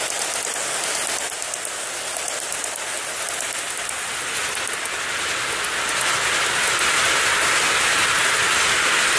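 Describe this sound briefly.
KATO N-gauge model trains running on layout track: first a quick run of clicks from wheels over the rail joints.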